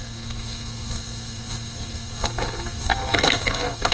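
Hard plastic parts of a Transformers Warrior Class Bumblebee figure being handled and clicked into place: scattered clicks, with a quick cluster of clicks and rattles about three and a half seconds in and two more clicks just after.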